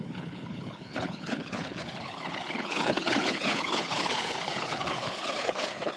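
Brushed-motor Arrma Mojave RC short-course truck driving over wet gravel and mud: electric motor running and tyres crunching and spattering. It grows louder about a second in and is loudest around three to five seconds in as the truck passes close.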